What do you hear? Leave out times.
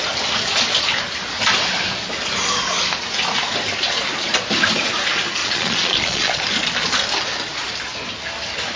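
Pigs grunting now and then.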